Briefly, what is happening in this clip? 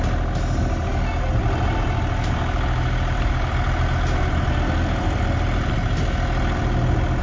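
Excavator's diesel engine running steadily at a constant speed.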